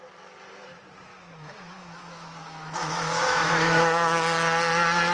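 Rally car engine held at high revs under load as the car climbs past. Its note grows much louder about halfway through, stays loudest for a few seconds, and falls off sharply near the end as the car moves away.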